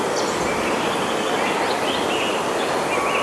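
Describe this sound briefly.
Woodland ambience: a steady rushing background noise with many small birds chirping and calling in short, high-pitched notes scattered throughout.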